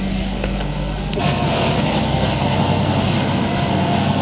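Car fire: a steady engine hum, with a loud rushing hiss setting in about one and a half seconds in and holding.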